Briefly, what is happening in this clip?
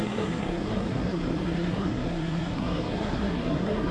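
Motorcycle engine running under way, its pitch climbing slowly and dropping back several times as it accelerates and eases off.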